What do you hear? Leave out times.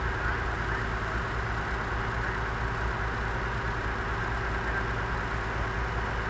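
Heavy equipment engine idling steadily, a low even hum that does not change.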